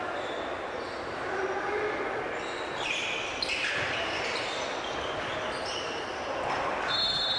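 Basketball game sounds in a large gym: the ball bouncing on the hardwood floor and sneakers squeaking as players run the court, with a sharp knock about three and a half seconds in.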